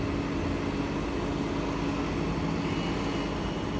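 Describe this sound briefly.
Transit buses idling with a steady low hum.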